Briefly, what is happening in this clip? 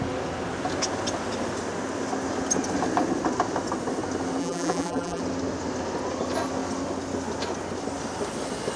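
Heavy Caterpillar earthmoving machines at work: a crawler dozer and a 390D excavator with their diesel engines running steadily, and the clanking of steel crawler tracks.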